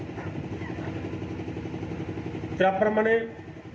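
A small engine idling steadily with a fast, even throb. A short burst of a man's voice through the loudspeaker cuts in a little before the end.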